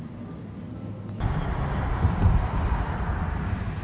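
A quiet low hum, then about one and a half seconds in, a sudden cut to loud, steady rumbling road noise of a moving car, heard from inside the vehicle.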